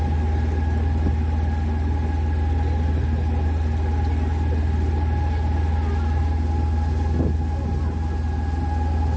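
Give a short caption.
An open tour boat's engine running steadily under way: a constant low drone with steady higher tones above it.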